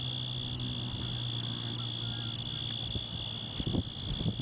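Male Forbes' tree cricket (Oecanthus forbesi) singing one steady, unbroken high-pitched trill with its raised wings. Wind gusts rumble on the microphone over the last second or two.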